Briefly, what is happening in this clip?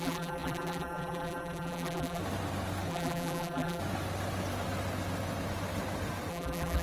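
Kubota combine harvester's diesel engine running steadily with a low hum under load, its header and threshing gear working as it cuts lodged, waterlogged rice.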